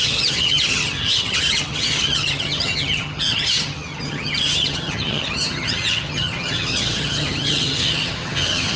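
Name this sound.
parakeet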